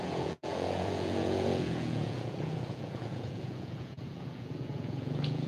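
A motorcycle engine running steadily at idle, with a brief cut-out in the audio just under half a second in.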